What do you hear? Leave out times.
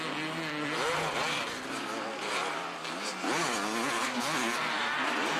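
250 cc two-stroke motocross bikes, among them a Honda CR250R, revving hard on the track. The engine pitch swings up and down again and again as they accelerate and back off.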